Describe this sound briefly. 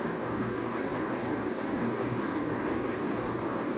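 Steady rushing machine noise with a low hum underneath, unchanging throughout.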